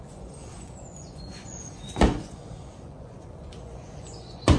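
Two short, sharp clicks of small RC truck suspension parts being handled and set on a work mat, one about two seconds in and one near the end, over faint background hiss.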